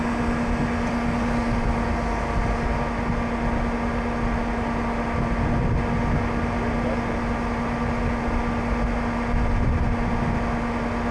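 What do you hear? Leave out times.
Steady mechanical hum with a constant low drone, typical of a running motor such as an idling vehicle or its ventilation fan. It is broken by a few brief low thumps.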